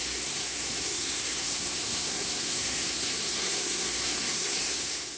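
Steady, even hiss of shop background noise, with a faint low hum under it. It fades out quickly near the end.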